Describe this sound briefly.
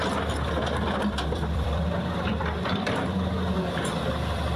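Hitachi crawler excavator's diesel engine running steadily under load, with a hydraulic whine that rises and falls as the boom and bucket swing and dump. Several sharp clunks as soil and rocks drop into the steel bed of the dump truck.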